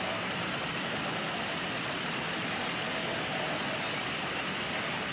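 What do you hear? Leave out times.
Several vintage two-stroke motor scooters, Vespas among them, running at low speed as they ride past one after another: a loud, continuous engine din with no single engine standing out.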